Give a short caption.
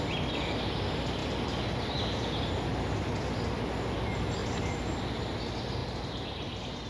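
Woodland ambience: small songbirds chirping and singing on and off over a steady background hiss.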